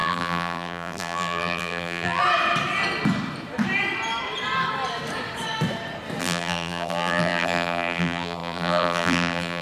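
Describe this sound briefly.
Floorball game in a sports hall: players' voices calling out back and forth, echoing in the hall, with sharp clicks of sticks striking the plastic ball at irregular moments.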